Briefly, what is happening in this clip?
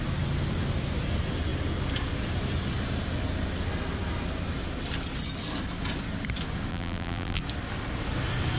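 Motorbike and street-traffic engines running steadily, with a few short sharp clicks over the rumble.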